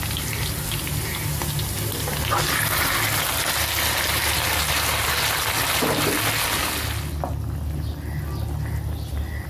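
Sliced onions sizzling in hot oil in a frying pan; the sizzle grows louder about two and a half seconds in as marinated beef goes into the pan. About seven seconds in it drops to a quieter bubbling of the curry simmering.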